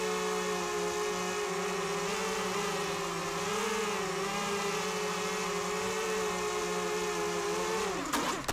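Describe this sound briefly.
Racing quadcopter's electric motors spinning steadily at a constant pitch.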